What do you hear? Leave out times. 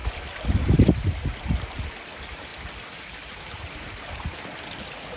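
Mountain stream running steadily, an even rushing hiss.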